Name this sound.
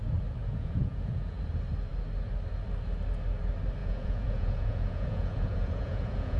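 diesel locomotive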